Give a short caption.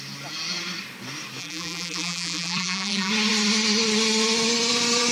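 Small two-stroke engine of a radio-controlled car, revving up and down in short swells.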